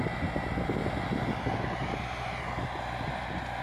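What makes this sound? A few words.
tractor rotavator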